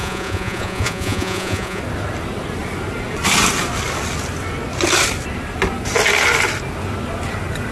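Metal scoop digging into crushed ice in an ice chest: three rough scrapes and crunches of ice, each under a second, about three and a half to six and a half seconds in, over a steady low background hum.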